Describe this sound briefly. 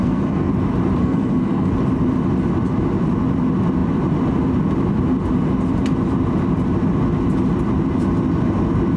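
Cabin noise of a Boeing 737-800 taxiing, its CFM56-7B turbofan engines running steadily at low power under a constant hum.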